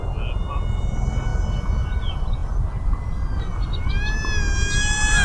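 Thin electric whine of the Eachine Mini Wing Dragon's motor and propeller as the small RC plane flies overhead. It is faint at first and grows clearer after a few seconds, its pitch sliding up and down and dipping near the end as the throttle and distance change. A steady low rumble runs underneath.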